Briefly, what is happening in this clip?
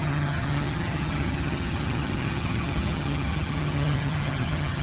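Farm tractor's diesel engine running steadily under load, pulling a rotary tiller through dry paddy soil, its pitch shifting slightly now and then.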